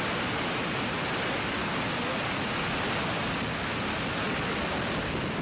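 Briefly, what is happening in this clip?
Horseshoe Falls at Niagara: a loud, steady rush of falling water with a deep rumble underneath.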